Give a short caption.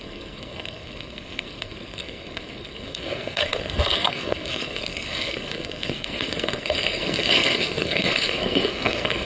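Footsteps pushing through forest undergrowth, with ferns and brush rustling and twigs snapping underfoot.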